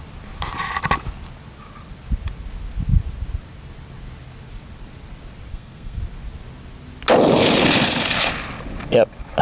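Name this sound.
rifle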